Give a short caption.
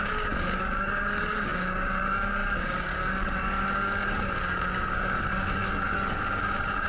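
Honda CR125 two-stroke shifter kart engine running hard at high revs, its pitch dropping and climbing again as it brakes and shifts for corners.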